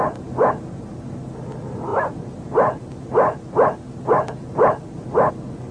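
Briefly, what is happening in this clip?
A dog barking over and over, single sharp barks in uneven runs, about twenty in all.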